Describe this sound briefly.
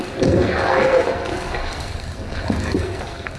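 Canal water lapping and splashing around a hand-rowed boat.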